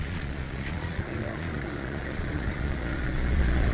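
Low rumble of a running motor vehicle engine, growing louder near the end.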